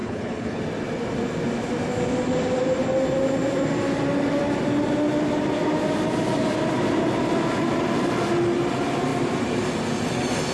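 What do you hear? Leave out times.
ÖBB class 4020 electric multiple unit pulling away and accelerating, its motor whine rising steadily in pitch over rolling wheel noise.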